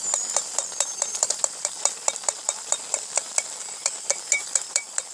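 Steel spatula knocking and scraping against the inside of a metal kadai in a quick, even rhythm of about four to five strikes a second, as crumbled goat blood is stirred continuously while it fries.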